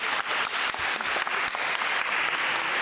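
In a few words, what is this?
applause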